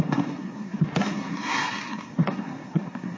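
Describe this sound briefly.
Many consumer fireworks going off.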